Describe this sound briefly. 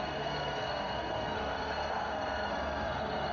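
Leafbike 48V 1500W direct-drive brushless rear hub motor spinning its bare 26-inch wheel with no load at about 71 km/h, its top speed. It makes a steady whir with several high, constant whining tones.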